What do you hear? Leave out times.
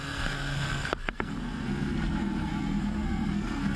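Powerboat running fast: a steady low engine drone under the rush and spray of churning wake water, with wind on the microphone. The sound cuts out briefly a few times.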